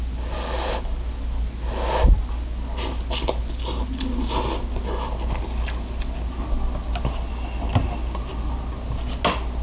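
A mouthful of cup ramen noodles being chewed, with a thump about two seconds in. Near the end, chopsticks stir in the noodle cup with a sharp click against it, over a steady low hum.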